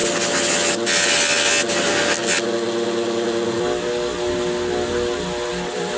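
Bench buffer's electric motor humming steadily with the buffing wheel spinning, as a small metal part is pressed against the wheel. Bursts of hiss come with the contact: briefly at the start, for most of a second about half a second in, and briefly again about two seconds in.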